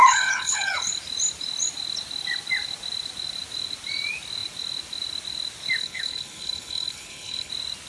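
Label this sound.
rooster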